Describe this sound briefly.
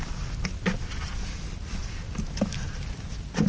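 Hands working wet clay in a plastic bucket, making small irregular pats and squelching clicks.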